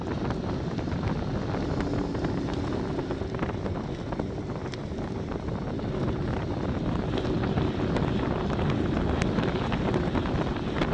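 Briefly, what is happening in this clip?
Wind rushing over the microphone of a camera moving along a paved road, a steady noise with a faint constant hum underneath.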